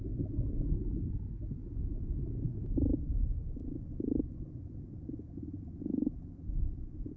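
Muffled underwater sound picked up by a submerged action camera: steady low rumbling of moving water, with a few short gurgling bursts in the middle.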